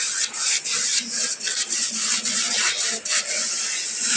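A hand rubbing and scratching over a wall patch where the paint was stripped back to the render and coated with Bianco bonding resin: a faint run of scratchy strokes, about three or four a second.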